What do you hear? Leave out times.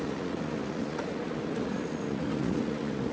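Wind buffeting the microphone of a handlebar-mounted camera on a moving bicycle, a steady low rush mixed with city car traffic.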